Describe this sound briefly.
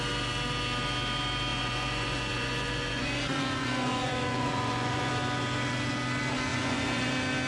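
Metabo DH 330 benchtop thickness planer running steadily as a rough-sawn board is planed down to thickness, its motor whine shifting in pitch a few times.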